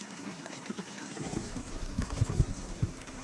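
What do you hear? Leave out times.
Water lapping and trickling against the hull of a small boat in irregular little splashes.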